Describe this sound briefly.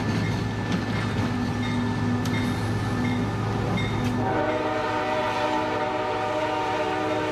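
A locomotive air horn heard from inside the cab.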